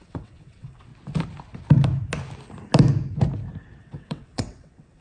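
Irregular sharp clicks and taps of metal tools against a piston as a wrist-pin retaining clip is coaxed into its groove with a guide pin. About seven knocks, the loudest about three seconds in.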